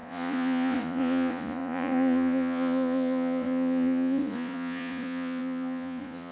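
Hillclimb race car's engine at high revs, pulling hard up the course. The pitch climbs slowly, then drops sharply about four seconds in and again near the end as the driver shifts up.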